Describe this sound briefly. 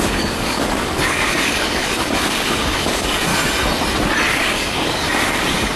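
Toy train running along plastic track, a steady rattling clatter of its wheels and motor.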